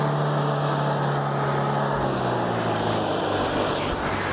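Off-road 4x4 vehicle's engine running in a steady drone as it drives the mud-race track, its note sinking a little from about halfway through, over a constant rushing noise.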